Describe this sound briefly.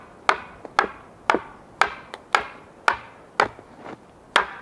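Axe pounding sharpened wooden stakes into the ground.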